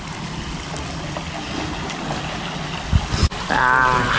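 A steady rushing noise, then a couple of low bumps about three seconds in, then a man in a hot pool laughing loudly in a wavering voice near the end.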